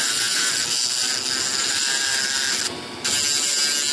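A rotary tool's cut-off wheel grinding the cut end of a metal pushrod wire, smoothing it flush: a loud, high hissing grind. It breaks off for a moment about three seconds in, then starts again.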